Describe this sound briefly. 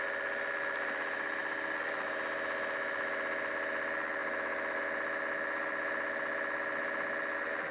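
MacBook's cooling fan and hard drive running steadily while it boots, a constant hum with several fixed whining tones.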